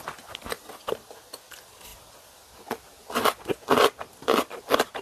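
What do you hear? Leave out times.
Close-miked eating of spicy ramen noodles and gimbap: chewing with many crisp mouth clicks, mixed with chopsticks and a wooden ladle scraping the ceramic bowl.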